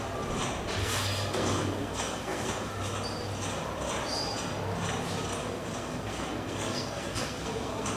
Santiago de Cuba, Tivoli, studio of Grupo Sarabanda